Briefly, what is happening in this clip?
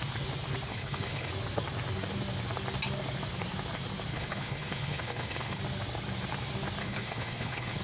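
Knife slicing cucumber and carrot on a wooden cutting board.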